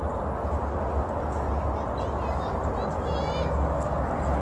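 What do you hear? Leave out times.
Common iora singing.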